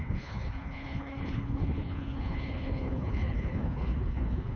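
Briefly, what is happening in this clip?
Single-cylinder two-stroke MVVS 26cc petrol engine of a large radio-controlled P-47D Thunderbolt model in flight. The engine tone falls and rises several times as the plane flies.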